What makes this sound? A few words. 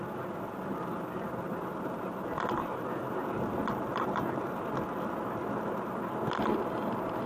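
car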